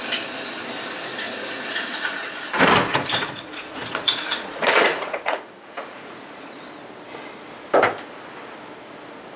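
A door being opened and shut with sharp knocks and clatters, three louder hits about three, five and eight seconds in and smaller knocks between, over a quiet room.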